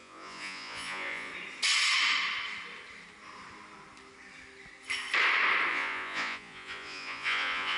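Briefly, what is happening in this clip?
Gym weights dropped or set down on the floor.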